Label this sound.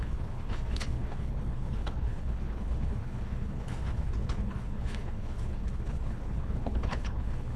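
computer parts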